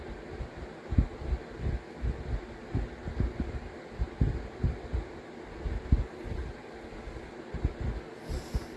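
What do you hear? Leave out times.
A double-cut carbide burr pressed and rolled by hand over a modelling-clay dome on a paper pad: faint, irregular, dull low bumps and rubbing.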